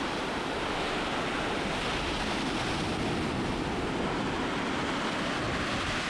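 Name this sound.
ocean waves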